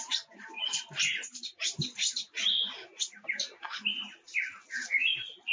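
Many short, high-pitched animal chirps and squeaks in quick succession, some sweeping up and back down in pitch, others short level notes.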